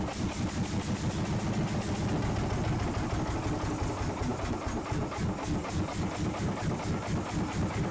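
Lanz Bulldog single-cylinder two-stroke hot-bulb engine running on its first start after 40 years, a loud, rapid, even popping beat of firing strokes.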